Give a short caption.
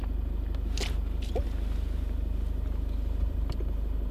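Isuzu D-MAX driving, heard from inside the cab: a steady low rumble of engine and road noise with scattered light rattles and knocks.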